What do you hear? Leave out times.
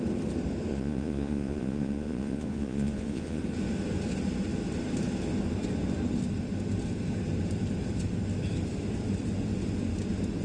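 Steady engine noise inside the cabin of a Boeing 737-800 taxiing, its CFM56-7B jet engines at low taxi power.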